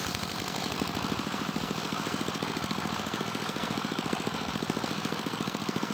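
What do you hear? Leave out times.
Engine-driven homemade circular sawmill running steadily while a teak log is fed through its blade.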